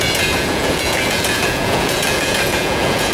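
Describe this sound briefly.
Freight train wagons (covered hoppers, tank cars and gondolas) rolling past: a steady rumble of the cars with a rapid, rhythmic clickety-clack of the wheels on the rails.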